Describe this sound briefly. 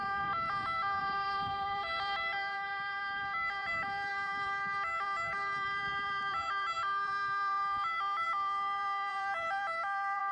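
Ambulance siren sounding continuously, a two-tone siren alternating between its notes.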